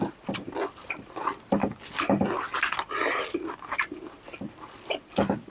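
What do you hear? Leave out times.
Close-up mukbang eating sounds: a man chewing and biting rice, meat curry and vegetables eaten by hand, with wet mouth clicks, smacks and crunches in uneven bursts.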